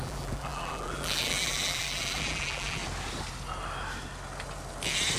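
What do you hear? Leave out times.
A steady low engine hum.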